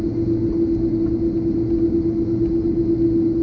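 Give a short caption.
Airbus A330-200 cabin noise by the wing while taxiing onto the runway: the engines at taxi power give a steady low rumble with one steady droning tone, neither rising nor falling.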